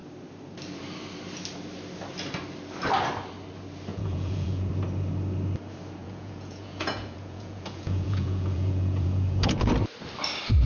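A kitchen fridge door is opened and handled, with a low steady hum and a couple of rustling sweeps; the door shuts with sharp clicks and a thud about nine and a half seconds in. Just after, a loud deep rumble sets in and is the loudest sound.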